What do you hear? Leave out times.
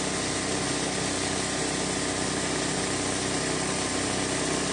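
Small 7.5 hp petrol engine running steadily at constant speed, driving a fodder chopper.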